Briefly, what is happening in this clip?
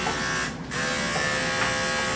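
Andis five-speed corded dog clipper running with a steady electric hum as it is worked over a Yorkie puppy's head and ears.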